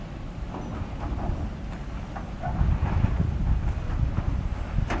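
Diesel engines of a Kobelco excavator and dump trucks running with a steady low rumble, under scattered knocks and clatter as the excavator loads sand and rocks into a dump truck's steel bed. One sharper knock comes near the end.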